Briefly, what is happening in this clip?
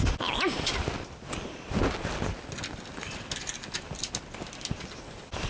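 Irregular clicks, taps and short scrapes of plastic and metal string-trimmer parts being handled and twisted against each other, as a straight shaft and its coupler are fitted together.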